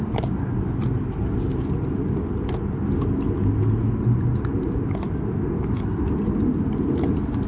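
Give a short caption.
Raccoon chewing dry kibble close by, with many small, sharp crunches scattered throughout, over a steady low rumble.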